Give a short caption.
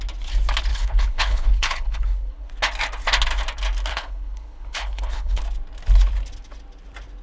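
Sheet of trim coil being cut into strips on a Tapco sheet-metal brake: irregular bursts of metallic rattling and scraping as the sheet is handled, clamped and slit along the brake's rail, with quieter pauses between.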